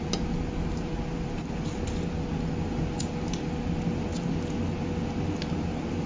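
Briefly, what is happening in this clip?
Cooked crab being picked apart by hand over a plate: scattered small clicks and cracks of shell and fingers against the dish, over a steady low hum with a faint constant tone.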